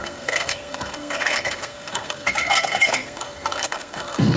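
Metal kitchen tongs clicking and scraping as crisp toasted baguette slices are set down one by one on a wooden cutting board, over the faint sizzle of tomato sauce simmering in a frying pan.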